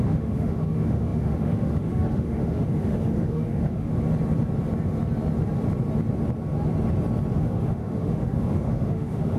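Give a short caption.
Cabin noise of an Airbus A320 in its climb after takeoff: a loud, steady, deep drone from its CFM56-5A3 turbofan engines and the airflow past the fuselage. A faint steady whine sits above it throughout.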